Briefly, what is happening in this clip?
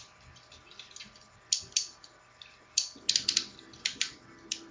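Plastic action figure being handled and posed, giving scattered clicks and rattles from its joints and parts.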